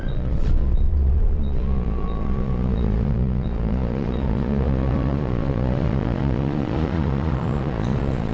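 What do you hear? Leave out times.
Volvo B7TL double-decker bus's six-cylinder diesel engine and drivetrain heard from the upper deck while on the move.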